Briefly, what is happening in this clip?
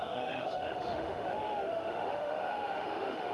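Stadium crowd noise.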